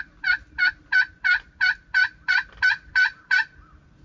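Wild turkey yelping: a run of about eleven evenly spaced notes, about three a second, growing louder and stopping about three and a half seconds in.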